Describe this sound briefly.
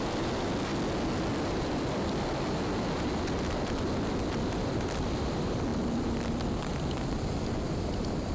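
Suzuki Hayabusa inline-four engine running steadily in sixth gear at highway speed, buried under heavy wind rush on the microphone.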